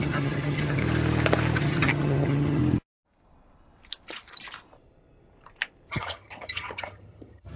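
Car engine running with a steady low hum as the tyre creeps over asphalt, a few sharp crackles of grit under the tyre. About two and a half seconds in, the hum stops, and only scattered crackles of grit crunching under the slowly rolling tyre are left.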